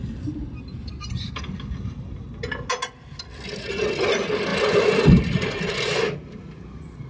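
Low engine rumble with a few sharp knocks, then, about three and a half seconds in, a loud rasping hiss that lasts nearly three seconds and cuts off suddenly.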